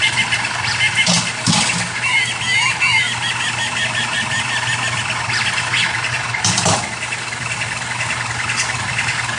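Rostock MAX delta 3D printer running: its stepper motors whine in shifting tones that rise and fall as the print head moves, over a steady low hum. Sharp knocks come twice, about a second in and again near the middle.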